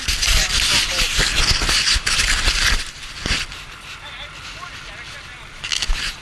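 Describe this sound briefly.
Camera handling noise.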